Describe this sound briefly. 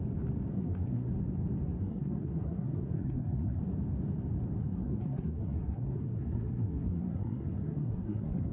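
Steady cabin noise of a jet airliner in flight: engine and airflow noise heard from a window seat, a low, even rumble.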